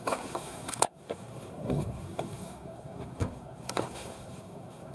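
Inside a car cabin: a loud sharp click about a second in, with the steady background hum cutting off at the same moment, followed by a few faint knocks and handling rustles.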